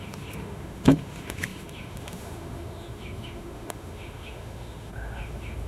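Small birds chirping repeatedly in the background, short high chirps that slide downward. A single sharp knock about half a second in is the loudest sound, with a few lighter clicks after it.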